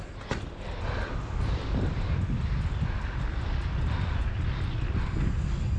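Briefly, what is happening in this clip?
Wind rushing and buffeting over the camera's microphone as the bicycle rolls along the street, a dense low rumble with no break.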